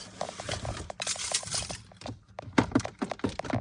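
Handling noise close to the microphone: rustling and a quick run of small clicks and knocks as hands rummage for a phone mount, with a louder rustle about a second in.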